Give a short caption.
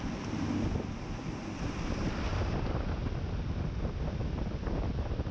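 A boat running on a lake.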